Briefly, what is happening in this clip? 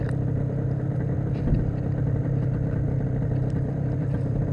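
Paramotor engine idling steadily, an even low hum that holds without change.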